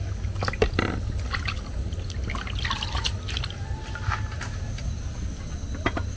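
Water splashing and dripping in a plastic bowl as hands wash pieces of mackerel, with irregular small splashes and light knocks.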